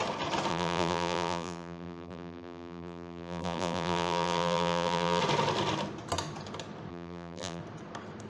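Sewing machine stitching in two runs of about two seconds each, with a pause between. A few short clicks follow near the end.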